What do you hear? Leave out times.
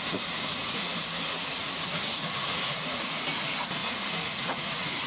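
Large sawmill band saw running and cutting lengthwise through a wooden plank: a steady, even whir with a high whine over it.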